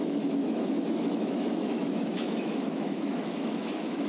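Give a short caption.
Moscow metro 81-760 "Oka" train running through a tunnel, heard from inside the car: a steady loud rumble of wheels on rails.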